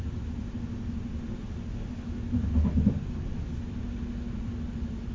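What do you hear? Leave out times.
Cabin noise of a Stadler FLIRT electric multiple unit running at speed.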